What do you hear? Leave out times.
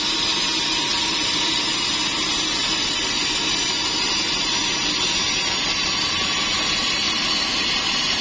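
Band sawmill running steadily, a constant machine drone with a few held tones.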